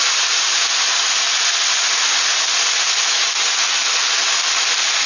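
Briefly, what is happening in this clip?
Chopped green chillies and onion frying in perilla oil in a pan, a steady sizzling hiss, stirred with a wooden spoon.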